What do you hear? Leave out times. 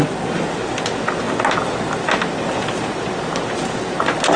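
Plastic plug-in power adapter and its cables being handled and set down on a desk.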